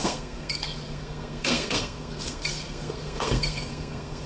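Hard plastic graded-card cases (PSA slabs) clicking and clacking against each other as they are handled and set down: a handful of separate knocks, the loudest two close together about two seconds in.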